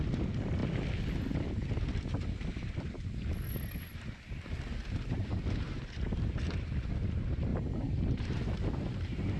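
Wind buffeting the GoPro's microphone as a mountain bike descends a dirt singletrack at speed, mixed with tyre noise and frequent small rattles and knocks from the bike over the rough ground. The rush eases briefly about halfway through.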